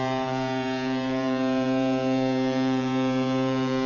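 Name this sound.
goal horn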